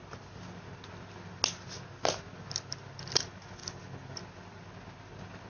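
A lipstick tube and its cap being handled, about six sharp clicks in quick succession in the middle as the cap comes off and the tube is worked. A faint low hum lies underneath.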